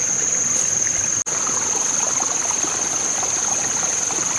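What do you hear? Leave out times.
Rainforest ambience: a steady high-pitched insect drone over a soft, even hiss.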